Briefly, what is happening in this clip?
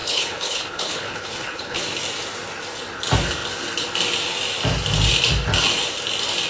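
Electric hand mixer beating butter, sugar and vanilla sugar in a bowl, its beaters whirring and rattling steadily as the mixture is creamed.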